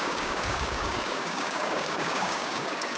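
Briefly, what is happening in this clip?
Small mountain trout stream, its water rushing steadily.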